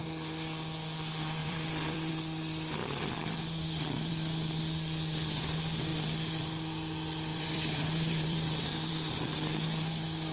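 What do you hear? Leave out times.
Husqvarna 535iFR battery-powered string trimmer running at steady speed, a constant electric hum under the swishing hiss of its spinning line cutting through tall grass. The hiss swells and fades as the head sweeps through the grass, with a few short knocks where the line strikes thicker clumps.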